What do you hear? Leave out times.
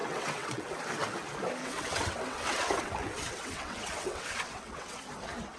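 Seawater splashing and sloshing around a small boat, with irregular splashes and some wind on the microphone.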